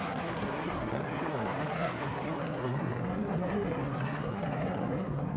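A loud explosion: a sudden blast that holds as a steady roar of noise for about six seconds, then fades near the end.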